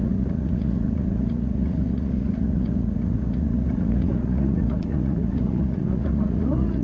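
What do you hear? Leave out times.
Cabin noise of a car driving through city traffic: a steady low engine and road hum.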